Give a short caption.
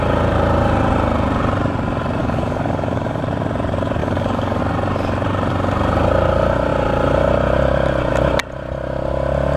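Quad (ATV) engine running under throttle, its note rising and falling with the throttle.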